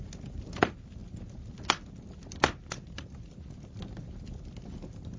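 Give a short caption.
Wood fire burning in a fireplace, crackling with scattered, irregular sharp pops over a low steady background from the flames.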